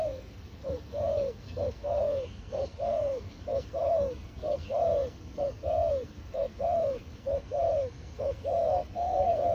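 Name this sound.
dove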